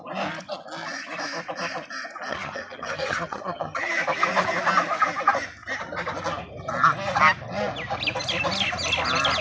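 A flock of domestic geese honking and calling over one another, many overlapping calls without a break.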